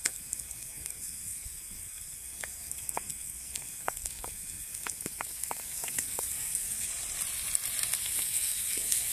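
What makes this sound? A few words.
frying food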